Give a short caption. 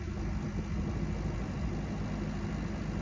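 2015 Case 650L crawler dozer's diesel engine idling steadily.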